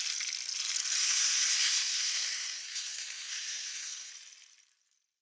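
A carved wooden rain stick tipped on end, its fill trickling down inside in a steady, even patter like falling rain. The patter thins and dies away about four and a half seconds in as the fill runs out.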